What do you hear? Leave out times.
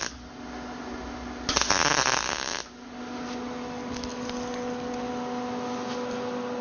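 MIG (wire-feed) welder arc crackling on sheet steel in two short bursts.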